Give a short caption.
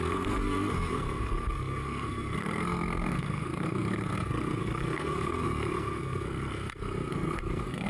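Honda TRX450R quad's single-cylinder four-stroke engine running under load, its revs rising and falling as it is ridden along a trail, with a few sharp knocks along the way.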